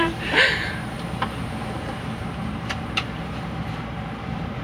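Elevator car running up its shaft: a steady low hum and rumble of the machinery, with a few faint light clicks.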